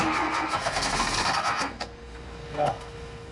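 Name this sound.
car engine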